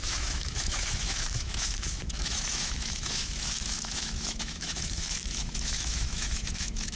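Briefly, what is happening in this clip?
Aluminium foil crinkling and crumpling in quick, dense crackles as it is folded and wrapped around a fish.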